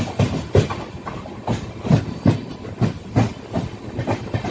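Train wheels clattering over rail joints and points as the train pulls out of the station: irregular sharp knocks, a few a second, over a steady running rumble.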